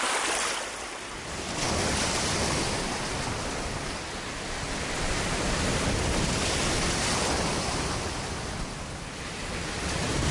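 Sea waves breaking and washing on a shore, the surf noise swelling and easing every few seconds, with some wind.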